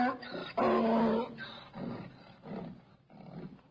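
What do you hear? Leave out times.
Donkey braying.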